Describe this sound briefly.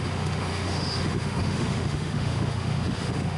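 Boat engine running with a steady low drone, with wind on the microphone.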